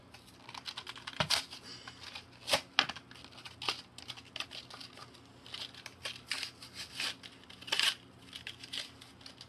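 Crinkling and rustling of a keychain's plastic-and-card blister package being handled, with scattered sharp clicks and taps; the loudest come about a second and a half, three and eight seconds in.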